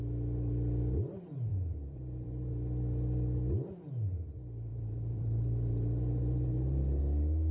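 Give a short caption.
Motorcycle engines free-revved at standstill through Lextek aftermarket silencers.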